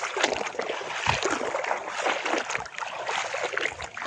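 Water sloshing and splashing in irregular strokes as someone wades through shallow, muddy floodwater among reeds.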